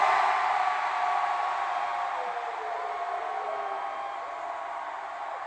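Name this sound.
crowd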